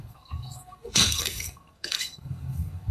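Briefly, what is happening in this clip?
Handling noises.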